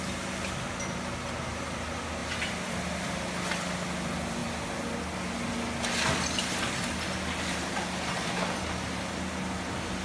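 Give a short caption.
Caterpillar 320B hydraulic excavator's diesel engine running steadily under load while digging and loading, its pitch shifting a little. A few clanks and crashes of the bucket and rubble ring out over it.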